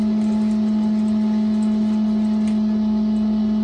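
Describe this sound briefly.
Steady electric hum with one low, unchanging tone and a few higher overtones from the small motors slowly turning the 3D-printed battleship's turret mounts.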